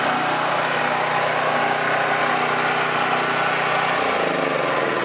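Honda small gasoline engine driving a 3-inch diaphragm pump, running steadily at speed. About four seconds in, its pitch falls as the engine slows down.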